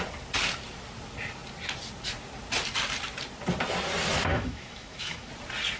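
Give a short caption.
Packing sounds: a handful of sharp knocks and bumps as clothes are handled and packed into a suitcase.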